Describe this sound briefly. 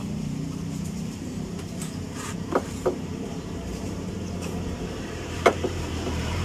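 Sharp clicks and clacks of a fuel-pressure gauge's hose fitting being handled and coupled to a scooter's fuel-pump line, over a low steady hum.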